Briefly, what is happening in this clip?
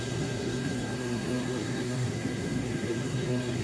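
Steady hum and hiss of supermarket refrigerated display cases.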